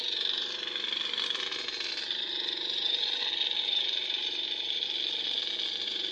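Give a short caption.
Lit neopixel lightsaber humming steadily from its Proffie sound board through the hilt's speaker, the hum sliding up and down in pitch as the hilt is moved.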